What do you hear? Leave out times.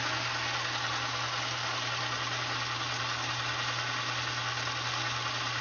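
Metal lathe switched on after a few clicks.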